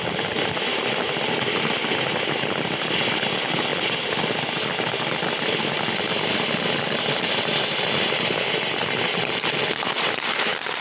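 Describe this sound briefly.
Nico 'I Love Unicorns' fountain firework battery burning.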